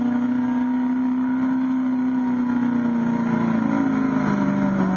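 Diesel engine of a Chevy pickup held at high revs under full load while pulling a sled, one steady note. Near the end the revs drop away in steps as the truck slows at the end of its pull.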